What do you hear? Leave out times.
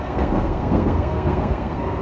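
Chikuho Electric Railway 3000 series electric car running at speed, heard from inside with the windows open: the growl of its nose-suspended traction motors over wheel-and-rail running noise and scattered clicks from the track.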